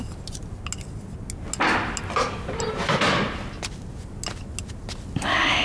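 Chopsticks clicking and clinking against a bowl and plates as a young man eats hungrily, with a few short scraping, rustling noises in between.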